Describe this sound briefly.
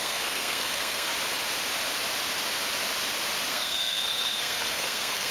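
Large waterfall with a heavy flow of white water, its falling water making a steady, dense rush that does not change.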